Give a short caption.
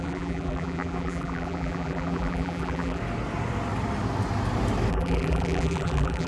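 Steady street traffic noise.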